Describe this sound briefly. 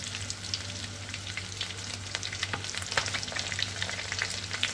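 Breaded tuna and cauliflower balls shallow-frying in hot sunflower oil in a steel pan, sizzling and crackling steadily with frequent sharp little pops, over a low steady hum.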